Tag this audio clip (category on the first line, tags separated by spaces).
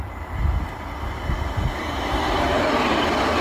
Soundscapes > Urban
Railway Field-recording